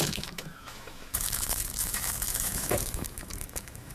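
Chocolate bar wrapper being torn open and crinkled by hand, faint, with a few small clicks.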